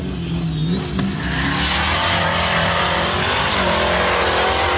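Off-road buggy engine revving hard under full load on a steep dirt hill climb, its pitch rising and falling as it flings dirt.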